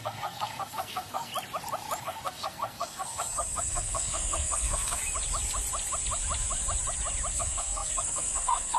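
Rapid run of short, high chirping animal calls, about five a second, thinning out about eight and a half seconds in with a few louder calls. A steady high hiss comes in about two and a half seconds in.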